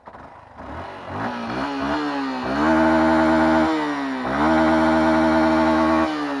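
Yamaha Fazer 150 UBS's single-cylinder four-stroke engine, on its stock exhaust, revved with the bike standing. The note climbs, holds at high revs for about a second, dips briefly, holds high again for nearly two seconds, then falls back toward idle near the end.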